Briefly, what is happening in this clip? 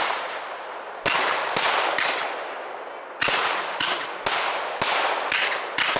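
Category 4 display fireworks: aerial shells launching and bursting in a rapid series of sharp bangs, each trailing off in a long echo.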